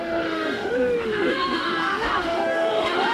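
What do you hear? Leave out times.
Many children's voices shouting and calling out at once, a steady crowd of overlapping voices.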